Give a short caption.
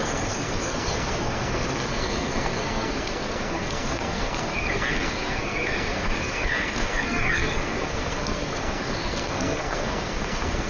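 Footsteps crunching steadily on a gravel track, with forest birds calling over them.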